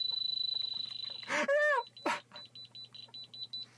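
Handheld diamond tester beeping as its probe is pressed to diamond-set tooth grills. It gives one steady high beep for about a second and a half, then a rapid run of short beeps.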